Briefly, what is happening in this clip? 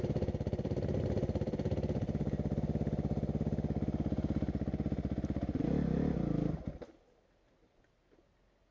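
A 450cc single-cylinder four-stroke dirt bike ridden at speed, its engine running hard with the pitch rising and falling a few times as it changes speed, with a few sharp clicks along the way.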